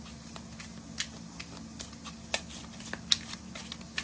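A deck of tarot cards being shuffled by hand: irregular soft flicks and slaps of cards, with sharper ones about two and a half and three and a half seconds in, over a faint steady hum.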